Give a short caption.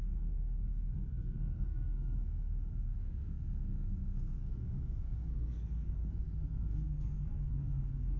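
Tram running along the track, heard from on board: a steady low rumble with a faint electric motor whine that drifts down and back up in pitch.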